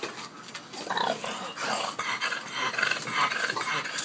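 French bulldog digging and scratching at a fabric patio cushion, growling in play.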